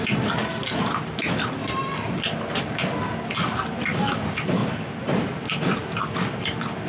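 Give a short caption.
A person chewing and biting into a lemon, seeds included, close to the microphone: irregular wet crunching and clicking.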